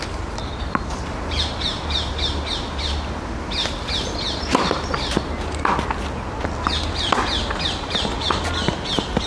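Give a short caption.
Tennis ball being struck by racquets and bouncing on a hard court.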